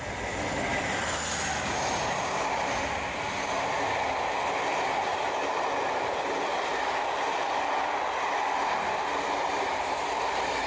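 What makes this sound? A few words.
train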